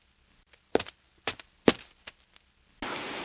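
A series of about six sharp wooden knocks at uneven intervals, the loudest right at the start and another just past halfway, with near silence between them.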